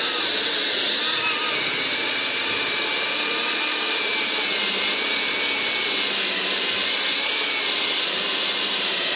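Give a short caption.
Cordless drill turning a 1¼-inch hole saw, cutting through the house wall's wood.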